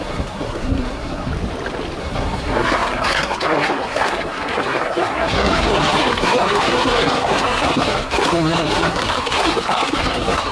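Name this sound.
water splashing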